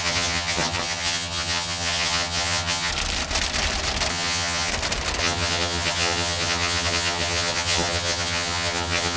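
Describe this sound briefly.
Hail and heavy rain drumming on a car's roof and windscreen, heard from inside the cabin: a dense, steady patter full of sharp ticks.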